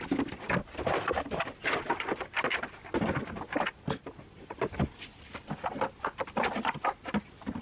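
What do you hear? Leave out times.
Cardboard board-game boxes being handled and stacked onto shelves: irregular taps, knocks and scrapes as boxes are set down and slid into place.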